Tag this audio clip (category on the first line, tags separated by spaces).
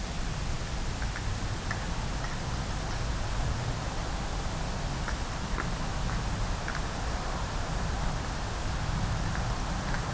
Soundscapes > Nature
natural-soundscape field-recording weather-data soundscape raspberry-pi Dendrophone alice-holt-forest phenological-recording modified-soundscape nature data-to-sound sound-installation artistic-intervention